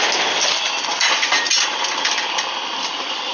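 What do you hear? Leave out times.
Steady rain falling on the tent, with scattered sharp clicks and light clinks.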